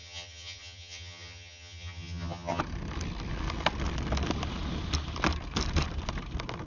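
Wind buffeting and road rumble on a road bike's handlebar-mounted action camera, with scattered sharp clicks and rattles as the bike rolls slowly along the road. It starts after a quieter first two seconds.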